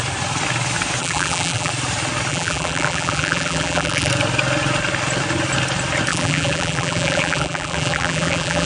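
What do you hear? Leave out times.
Steady engine hum and road noise from a vehicle driving along a paved road.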